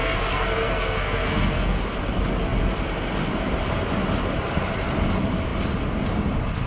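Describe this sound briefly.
City street traffic: cars, trucks and a shuttle bus passing on a slushy, snow-covered road, over a steady low rumble of wind on the microphone.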